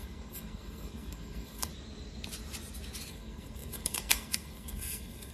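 Thin blank metal cards clicking and sliding against one another as gloved hands handle them and pick one out of a stack, with a sharp cluster of clicks about four seconds in, over a low steady hum.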